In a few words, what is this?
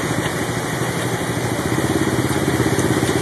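ATV engine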